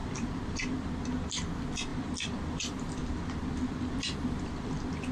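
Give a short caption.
Close-miked eating sounds: about ten sharp, wet smacks and clicks at irregular intervals as curry-soaked rice is mixed by hand and chewed.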